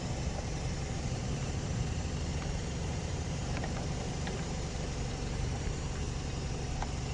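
Scion xA's 1.5-litre four-cylinder engine idling steadily under the open hood. A few faint clicks sound over it.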